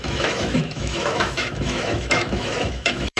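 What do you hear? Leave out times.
Metal spoon stirring a thin milky mixture in a stainless steel pot, with irregular scraping and clinking against the bottom and sides of the pot.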